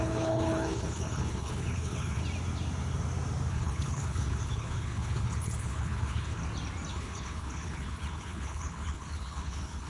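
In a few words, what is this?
train horn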